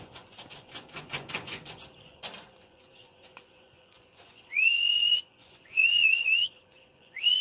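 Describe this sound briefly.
A run of rapid, irregular clicks or taps.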